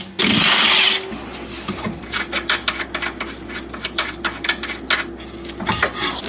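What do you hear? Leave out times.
Cordless impact wrench driving the forcing screw of a tie rod end puller to separate the tie rod end from the steering knuckle.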